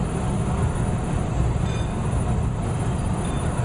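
Steady low mechanical rumble of a powered rotary bending machine running as it bends a red-hot steel bar, with a faint steady high whine above it.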